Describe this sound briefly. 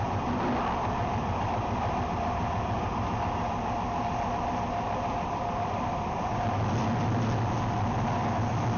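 Train running on the rails, heard from inside the locomotive cab.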